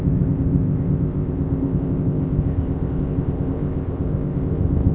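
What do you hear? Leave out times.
Steady low rumble of road and wind noise inside a moving car's cabin as it drives along a winding road.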